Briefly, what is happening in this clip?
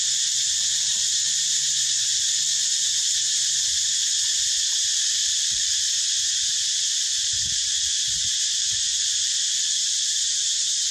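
A dense, steady insect chorus, high-pitched and unbroken, over a fainter low wavering hum.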